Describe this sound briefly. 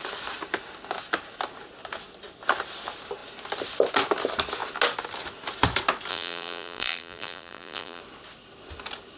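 Plastic clips of a Lenovo Ideapad Flex laptop's bottom case snapping into place as the case is pressed down around its edges: a string of sharp, irregular clicks.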